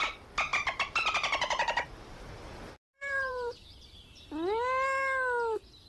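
Dolphin underwater sounds: rapid pulsed clicking squawks for about two seconds. Then a tabby domestic cat meows twice, a short falling meow and then a longer drawn-out meow that rises and falls.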